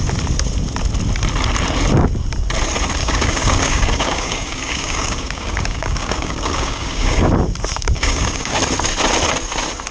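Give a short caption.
Mountain bike descending a dirt and gravel trail: continuous rough tyre noise and rattle over the loose surface, with a few sharp knocks as the bike hits bumps.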